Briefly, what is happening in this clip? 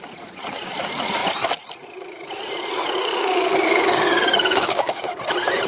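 RC buggy's motor and gears whining, the pitch sweeping up and down again and again as the throttle is worked.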